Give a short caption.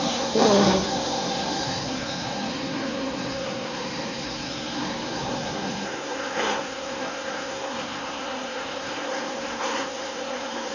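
Milltronics TRM3016 CNC mill running a drilling program with a half-inch drill: a steady machine whir with several steady hum tones.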